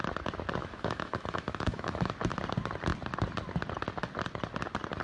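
Fireworks crackling: a dense, rapid string of small sharp pops and bangs, many each second.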